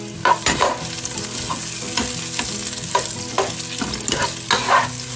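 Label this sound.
frying food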